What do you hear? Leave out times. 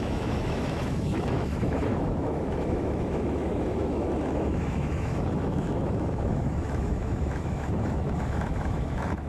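Motor scooter riding over a brick-paved road, heard mostly as steady wind buffeting on the microphone with tyre and motor noise beneath.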